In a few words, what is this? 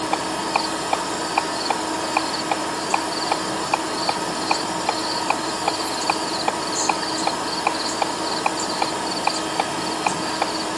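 crickets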